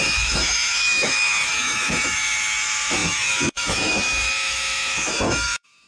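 Electric hair clippers buzzing steadily as they cut short hair close to the scalp, with irregular louder strokes as the blades pass through the hair. The buzz breaks off for an instant near three and a half seconds in and stops abruptly about five and a half seconds in.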